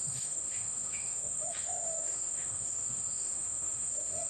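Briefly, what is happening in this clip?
Birds calling and chirping.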